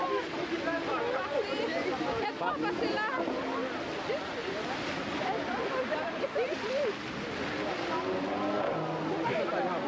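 Several people talking and laughing at once outdoors, their voices overlapping, over a steady background rush of street noise.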